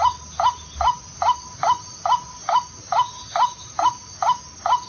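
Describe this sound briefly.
White-breasted waterhen call used as a lure.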